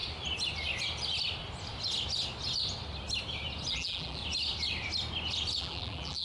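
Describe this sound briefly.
A group of finches chirping and twittering.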